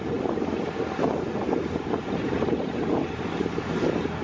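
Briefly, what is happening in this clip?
Passenger boat under way, its engine running steadily, with wind buffeting the microphone.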